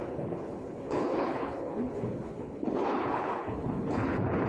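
Tennis rally in an indoor hall: three sharp ball strikes about a second and a half apart, each echoing through the hall, the last one a heavier thump.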